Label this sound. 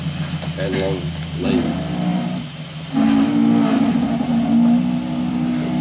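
car engine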